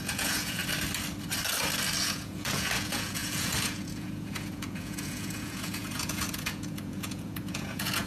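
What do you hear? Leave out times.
Kitchen handling sounds while cooked beef ribs are cut on aluminium foil: irregular clicks, taps and crinkles of the knife and cleaver against the foil and meat.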